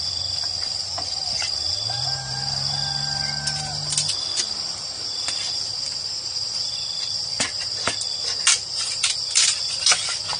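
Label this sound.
machete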